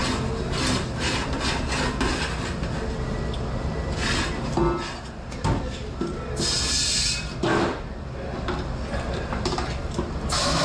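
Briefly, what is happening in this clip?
Commercial dish room work.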